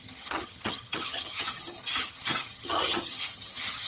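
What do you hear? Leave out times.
Scrambled egg sizzling as it fries in a pan, with a metal spatula stirring and scraping against the pan in quick, repeated strokes.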